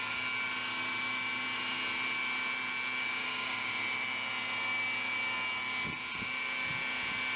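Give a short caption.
Radio-controlled EC135 scale model helicopter running in a low hover, its motor and rotors making a steady loud whine.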